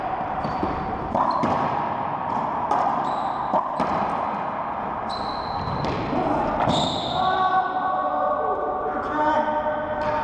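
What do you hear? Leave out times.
Racquetball rally in an enclosed court: the hard rubber ball smacking off racquets, walls and the hardwood floor again and again, each hit echoing. Brief sneaker squeaks on the floor at a few moments.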